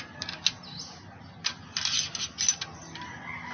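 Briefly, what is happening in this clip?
Light metallic clicks of a wrench and feeler gauge on an engine's rocker-arm adjusters during valve clearance setting.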